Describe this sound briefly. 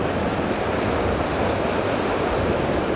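Ocean surf washing steadily against shoreline rocks, with some wind buffeting the microphone.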